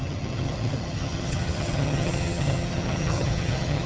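Steady low rumble of a double-stack intermodal freight train rolling away into the distance.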